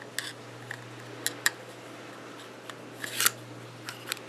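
Kahr CM9 pistol's steel slide being fitted back onto its frame by hand: a string of light metallic clicks and a short scrape about three seconds in, with the sharpest click near the end.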